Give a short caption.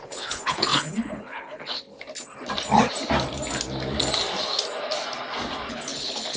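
A small Staffordshire bull terrier and larger dogs play-fighting.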